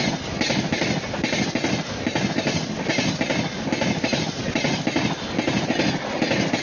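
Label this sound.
train horn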